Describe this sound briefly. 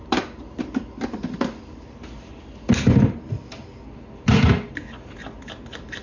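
Kitchen utensils clattering on the counter.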